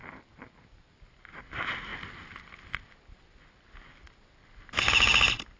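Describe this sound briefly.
Airsoft high-capacity magazine being wound by its thumb-wheel: three bursts of rapid ratcheting clicks.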